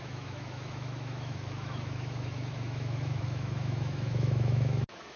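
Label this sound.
stream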